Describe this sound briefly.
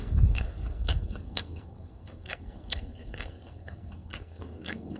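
Close-up chewing and biting of crispy-skinned grilled chicken: a string of irregular crunching clicks.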